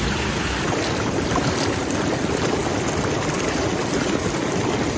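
Steady rushing and splashing of water in an outdoor thermal spa pool, with water jets pouring in and water lapping close to the microphone.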